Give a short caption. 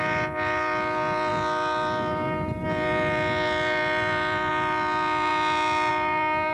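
Burlington Northern diesel freight locomotives approaching with a steady low engine and rail rumble.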